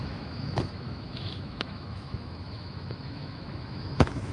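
Crickets chirring steadily, with a few short sharp clicks over them, the loudest near the end.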